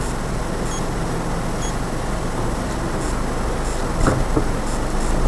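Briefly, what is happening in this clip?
A car standing quiet with faint, evenly spaced ticking.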